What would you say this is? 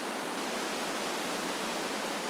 Soundscapes > Nature
Wind gusts building and declining in a grove of Eucalyptus trees on the lee side of a hill. Mic pointed up at the canopy and shielded from the wind by a tree and my body.